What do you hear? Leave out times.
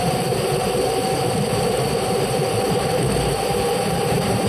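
Road bicycle riding along asphalt, heard from the moving bike: a steady rolling rumble of tyres and drivetrain with road vibration, and a hum that rises slowly in pitch.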